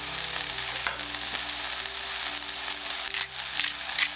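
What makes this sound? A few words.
frying vegetables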